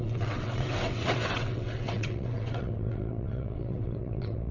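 Close-miked chewing of a mouthful of burrito, soft wet mouth sounds, then a few sips from a can of sparkling water with small clicks and swallows near the end.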